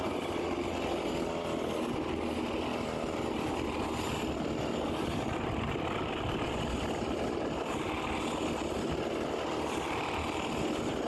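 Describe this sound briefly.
Brush cutter's small petrol engine running at high speed while cutting grass, its pitch wavering up and down as the blade meets the grass.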